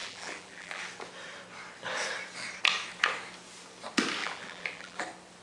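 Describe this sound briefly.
A baby's breathing and small breathy vocal sounds, with scattered knocks and scrapes as a plastic bicycle helmet is handled and turned over.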